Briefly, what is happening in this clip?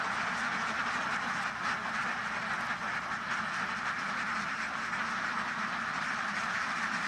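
A packed flock of thousands of domestic laying ducks quacking all at once, a steady, dense chorus with no pauses.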